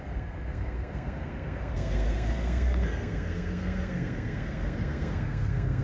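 Road traffic: a steady street rumble with a vehicle going by, loudest about three seconds in.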